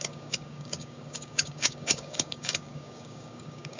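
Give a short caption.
Carving knife whittling a small piece of wood: an irregular run of short, crisp snicks as each shaving is cut, some coming in quick clusters, over a faint low hum.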